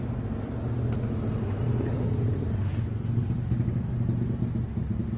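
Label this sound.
vehicle engine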